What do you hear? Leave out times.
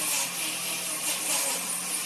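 Bar clamps being set and screwed tight on a pine table frame: a short rasping of the clamp screw and hardware.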